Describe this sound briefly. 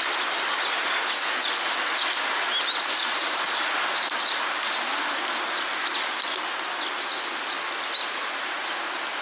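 Rural outdoor ambience: a steady hiss with birds chirping irregularly throughout, while a diesel railcar runs faintly in the distance.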